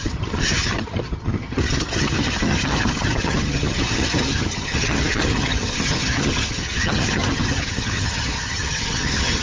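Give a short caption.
Mountain bike rolling over rocky dirt singletrack: tyres crunching over rock and gravel, with frequent sharp knocks and rattles from the bike, over a constant low wind rumble on the handlebar camera's microphone.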